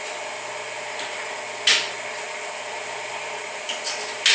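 Electric motor of a bearing friction test stand running steadily under load, its hum holding even. Two sharp metallic clinks, about one and a half seconds in and near the end, as steel weight plates are added to the loading lever.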